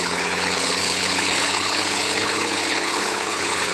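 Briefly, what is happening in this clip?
Heavy diesel engines of trial trucks revving hard and labouring on steep dirt slopes, the pitch rising and falling again and again as the throttle is worked.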